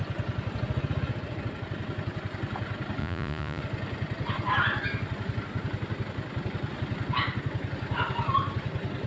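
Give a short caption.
Motorcycle engine running steadily with a fast, even exhaust pulse, heard from the seat of the moving bike.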